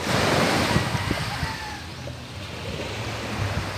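Small sea waves washing up a pebble beach: one louder wash starts just after the beginning and fades over about a second and a half, then a steady lower surf hiss follows.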